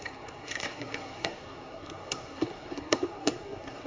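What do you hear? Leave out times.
Irregular small clicks and taps from handling a plastic pushbutton contact block while a screwdriver fastens a control wire into its terminal screw.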